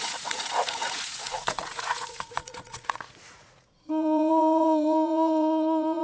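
Eggs sizzling in a skillet over campfire coals, stirred and scraped with a utensil, dying away after about three seconds. Then a person hums one long steady note for about two seconds, which cuts off suddenly.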